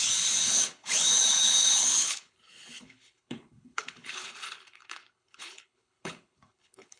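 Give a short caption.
Cordless drill boring into a pine board.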